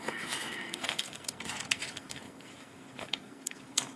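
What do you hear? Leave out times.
Irregular small clicks, taps and rustles as hands handle Gaahleri GHAD-39 airbrush parts in the kit's foam-lined case, with a faint steady hum underneath.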